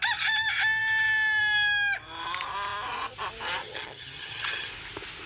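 A rooster crowing once, a cock-a-doodle-doo of short rising notes ending in one long held note that cuts off abruptly about two seconds in.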